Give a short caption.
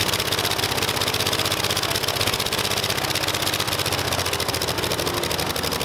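Rebuilt Lycoming O-540 six-cylinder, air-cooled, horizontally opposed aircraft engine running on a test stand.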